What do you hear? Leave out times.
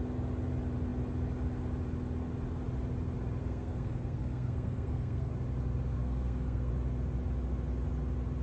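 Cirrus SR22T's turbocharged six-cylinder engine and propeller at full takeoff power, heard inside the cabin.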